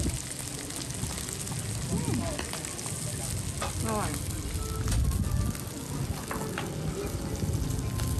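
Pork and seafood sizzling steadily on a Thai mu kratha grill pan and a tabletop grill. A few sharp clicks sound over it, the loudest a little past halfway.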